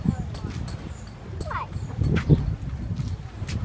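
Footsteps on stone steps and paving, a series of sharp clicks and slaps, with a brief snatch of voice near the middle.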